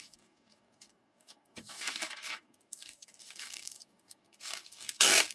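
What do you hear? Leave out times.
Cardboard mailer boxes being handled: scattered rustles, scrapes and crunching noises.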